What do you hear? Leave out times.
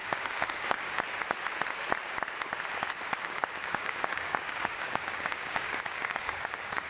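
Audience applauding at the close of a performance.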